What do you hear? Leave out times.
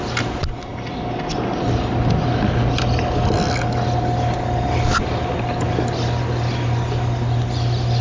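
Steady rush of river water running over a spillway, with a constant low hum under it. Two sharp knocks from gear being handled on a plastic kayak stand out.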